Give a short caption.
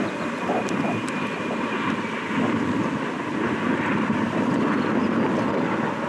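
Jet engine noise from a landing Boeing 737-400's CFM56-3 turbofans.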